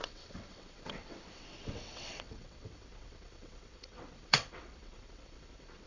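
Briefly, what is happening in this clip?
Argon glow starter of a fluorescent lamp circuit clicking irregularly, about a dozen sharp clicks, over a faint low steady hum.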